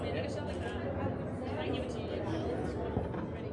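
Steady background voices and court noise, with one sharp, loud smack about two and a half seconds in from the rubber handball in play.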